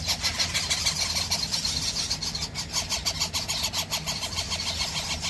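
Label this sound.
parakeet chick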